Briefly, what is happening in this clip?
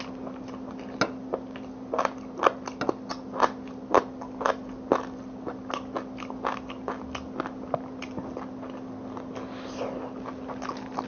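Close-up eating sounds.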